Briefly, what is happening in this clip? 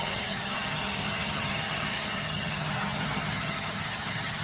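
Angle grinder cutting through the steel body of a Land Rover Discovery at the door pillar: a loud, steady rasping hiss.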